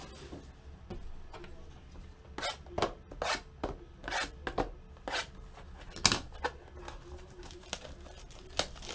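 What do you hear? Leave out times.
Sports trading card packs and wrappers being opened and the cards handled: irregular rustling and tearing with many short, sharp clicks.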